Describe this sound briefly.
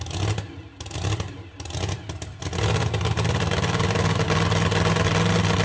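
Nitro-burning nostalgia funny car engine being started.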